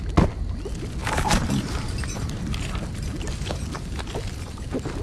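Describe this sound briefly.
Campfire crackling: sparse, irregular snaps and pops, quiet.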